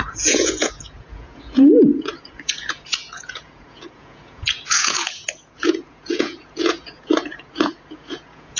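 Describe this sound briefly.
Close-miked eating of som tam (spicy papaya salad).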